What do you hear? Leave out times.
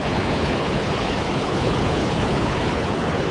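Surf breaking and washing up a sandy beach, a steady rush of wave noise with some wind on the microphone.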